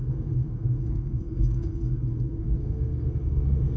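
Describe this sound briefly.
Steady low rumble of a car on the road, heard from inside the cabin.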